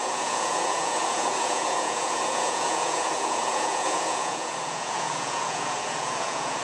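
Steady rushing of a fan or blower running, with a faint whine in it; it dips slightly in level about two-thirds of the way through.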